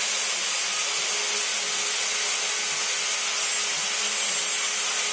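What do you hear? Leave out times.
Router on a CNC Mogul machine running steadily as its bit cuts into cedar fence board.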